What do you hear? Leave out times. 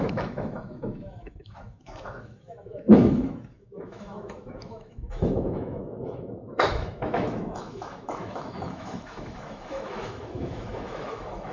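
Candlepin bowling alley sounds: wooden knocks and thuds of ball, pins and pinsetter.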